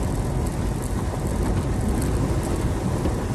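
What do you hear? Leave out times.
Off-road vehicle driving along a wet dirt forest track: steady engine and rolling noise.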